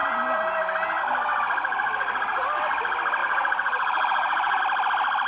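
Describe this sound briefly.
Several police car sirens wailing at once, their rising and falling pitches overlapping continuously.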